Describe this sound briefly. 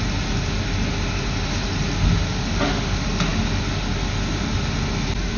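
Steady rumble of heavy machinery: an excavator's diesel engine running as it digs and loads sand into dump trucks.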